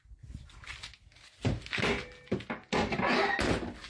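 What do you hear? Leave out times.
Rummaging in a small room: several thunks and knocks of objects being handled and moved, with quieter clatter in between.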